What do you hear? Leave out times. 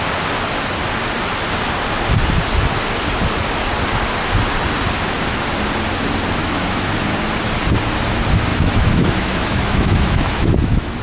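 Torrential thunderstorm downpour, a steady loud hiss of heavy rain, with a few short low thumps scattered through it.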